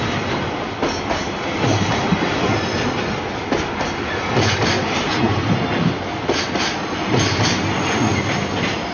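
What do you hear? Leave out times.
Freight train of Koki container flatcars rolling past close by, a steady clatter of wheels over the rail joints.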